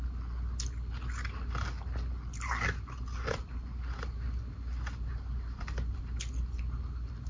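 Ice being bitten and chewed close to the microphone: irregular crisp crunches every half-second to second, the loudest about two and a half seconds in.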